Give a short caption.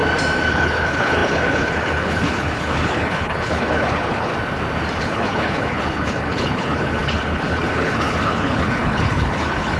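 Freight train of enclosed auto-rack cars rolling past, its wheels rumbling and clicking over the rails.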